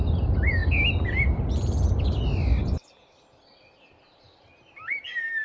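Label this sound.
bird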